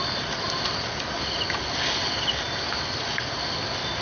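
Insects trilling steadily at a high pitch, with a few faint clicks, the sharpest about three and a half seconds in.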